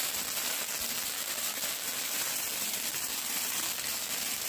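A firework burning with a steady crackling hiss, with no bang.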